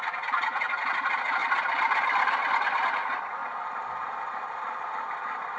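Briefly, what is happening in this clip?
A Class 47 diesel's Sulzer engine sound from a DCC sound decoder, played through two small tablet speakers in an OO gauge model, with little bass. A few clicks.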